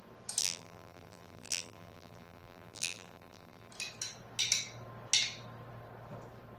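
A spoon scraping and clicking against a metal compartment food tray as rice and food are scooped up: several short scrapes, bunched together a little after halfway, over a steady low hum.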